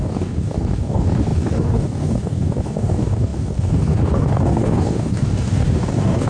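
Wind buffeting the microphone of a handheld camera moving downhill on skis, mixed with the rough scraping of skis over groomed snow; it grows louder about four and a half seconds in as speed picks up.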